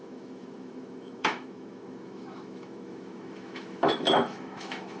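Glass marbles clinking against small glass paint jars: one clink about one and a half seconds in, then two in quick succession about four seconds in, each with a brief glassy ring.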